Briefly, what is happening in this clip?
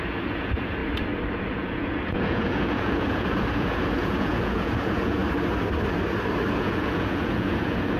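Steady hissing background noise with a few short, sharp clicks of a small screwdriver and wire ends being worked into a plastic screw-terminal block.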